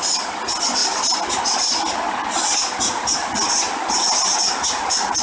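Felt-tip marker writing on a whiteboard: faint, short scratchy strokes of the tip on the board, coming in quick irregular runs with brief gaps.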